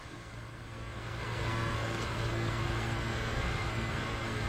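City street traffic noise with a steady low engine hum, coming up louder about one and a half seconds in.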